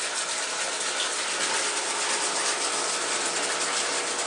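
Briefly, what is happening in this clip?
Aquarium air pump and filter running steadily: a constant mechanical hum with a fine rattling buzz, and air bubbling up through the tank water.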